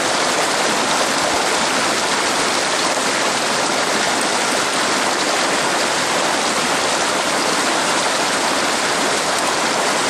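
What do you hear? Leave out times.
Snowmelt mountain stream running steadily, a constant rush of water, with a few faint knocks.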